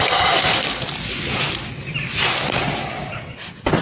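Rustling handling noise as the person filming moves about over the test leads and clamp meter, with one sharp click about two and a half seconds in.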